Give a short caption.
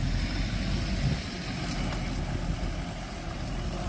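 Off-road vehicle engine running under load on a slippery mountain trail.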